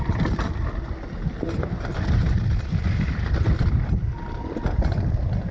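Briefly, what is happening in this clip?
Mountain bike rolling fast downhill over a rough dirt and stony trail.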